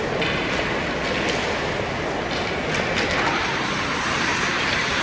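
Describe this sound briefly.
Ice hockey play on an indoor rink: skate blades scraping and carving the ice.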